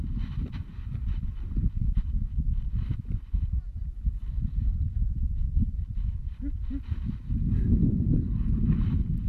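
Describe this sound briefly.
Wind buffeting a GoPro Hero 4's microphone: a loud, steady low rumble with faint clicks and knocks scattered through it.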